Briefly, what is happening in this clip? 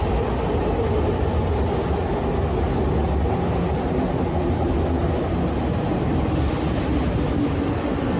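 Electric trains running past each other at a station: the steady rumble of wheels on rails from a Nankai stainless commuter train and the Nankai Rapi:t β limited express.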